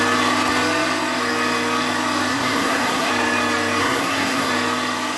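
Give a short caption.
Electric meat grinder motor running steadily under load, with a low hum and a whine that drifts slightly in pitch, as it pushes chickpea-flour cookie dough out through the grinder plate in strands.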